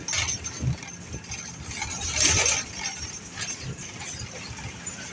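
Ride noise heard from inside a moving vehicle: rumbling road noise with irregular rattling and jangling. The sound cuts out completely for a moment at the start.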